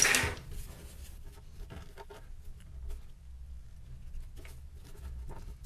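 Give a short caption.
Soft scratching, rustling and small crackles of a cut two-part RTV silicone mould being peeled and torn apart by hand to free the soft-plastic worms cast inside.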